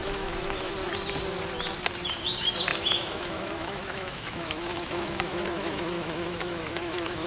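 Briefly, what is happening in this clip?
A flying insect buzzing steadily with a wavering pitch.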